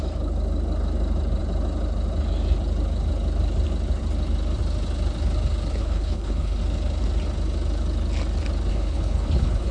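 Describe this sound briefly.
Wind buffeting the microphone with a deep, unsteady rumble.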